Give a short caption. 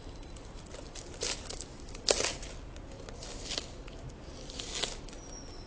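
Plastic courier mailer bag crinkling in the hands and being torn open, with scattered sharp rips and crackles.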